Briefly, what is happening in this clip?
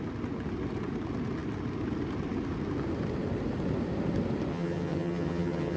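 A steady, loud rushing noise with no clear tone or rhythm.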